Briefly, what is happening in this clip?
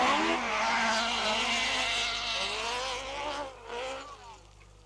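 A modified dirt-trial car's engine revving hard as it races along a gravel course, its pitch rising and falling with the throttle and gear changes.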